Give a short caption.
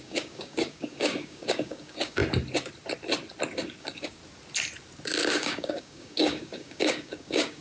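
Chewing raw mini sweet peppers: a steady run of crisp, wet crunches.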